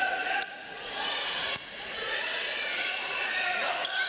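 Volleyball play in a gym crowd: two sharp hits of the ball about a second apart, the serve and then the return, over a steady din of crowd voices.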